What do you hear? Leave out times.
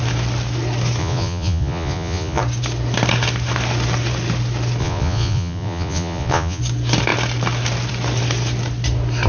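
Blocks of reformed gym chalk crushed and crumbled by hand in loose chalk powder: irregular sharp crunches and cracks with dry, powdery crumbling between them, over a steady low hum.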